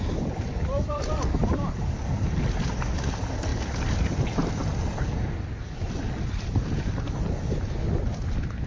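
Wind buffeting an action camera's microphone as a mountain bike rolls fast down a dirt trail, with tyre noise from the dirt and gravel and frequent rattling clicks from the bike. A brief pitched, voice-like sound about a second in.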